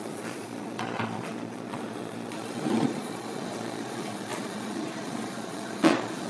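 Steady hiss of a lit gas stove burner over a low kitchen hum, with a few knocks of the aluminium pan and utensils on the stove. A duller knock comes about three seconds in, and the loudest, sharpest knock near the end.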